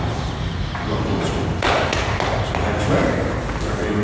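Four quick, sharp taps in under a second, the first the loudest, over a low background murmur.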